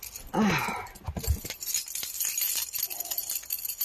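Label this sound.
keys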